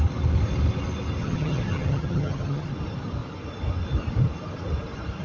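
A motorcycle with a stock exhaust cruising at about 60 km/h, heard as an uneven low rumble of wind buffeting the microphone mixed with engine and road noise.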